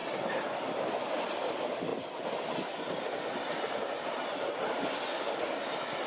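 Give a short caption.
A train passing close by: steady running noise with wheels clattering over the rail joints.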